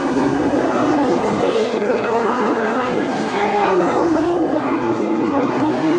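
Several Lightning Sprint cars racing on a dirt oval, their engines overlapping and rising and falling in pitch as the drivers work the throttle through the turns.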